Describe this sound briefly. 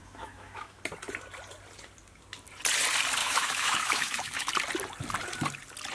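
Water splashing and dripping in a stainless-steel basin as squid are cleaned by hand, with scattered short splashes.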